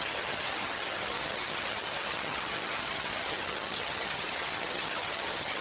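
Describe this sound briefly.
Steady, even hiss of falling water.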